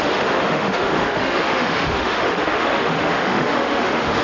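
Steady rush of whitewater rapids around a kayak, with wind rumbling on the microphone.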